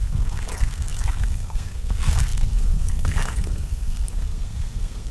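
Shallow seawater washing and splashing at the shoreline, with a few brief rushes about two and three seconds in, over a steady low rumble.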